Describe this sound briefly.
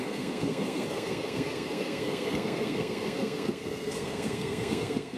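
Indian Railways express passenger train running along the track: a steady rumble of the moving coach and wheels, with small irregular knocks.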